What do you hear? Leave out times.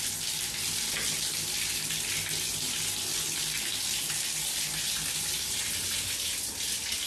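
Water running in a steady stream from a bare tub spout pipe, the spout taken off, and splashing into the bathtub.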